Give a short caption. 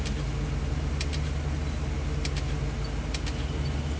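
Tour bus engine idling, a steady low hum heard from inside the bus, with sharp clicks scattered through it, some in quick pairs.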